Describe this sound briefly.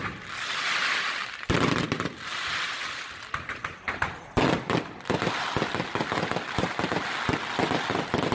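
Aerial fireworks going off: a rapid, irregular string of bangs and crackles.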